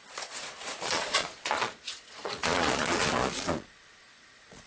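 Clear plastic packaging crinkling and crackling as it is handled, in a run of rustles lasting about three seconds that grows loudest toward its end, followed by a faint click.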